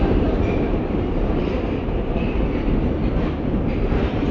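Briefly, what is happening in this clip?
Budapest Metro line 2 train heard from inside the car as it pulls away from a station: the traction motors' whine rises in pitch as it accelerates.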